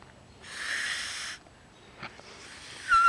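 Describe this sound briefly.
Grass-blade whistle: breath blown across a blade of grass stretched between the thumbs.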